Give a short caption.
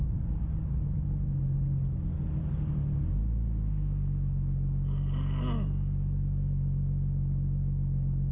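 Car engine and road noise heard from inside the cabin while driving.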